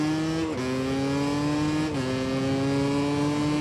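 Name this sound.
motorcycle engine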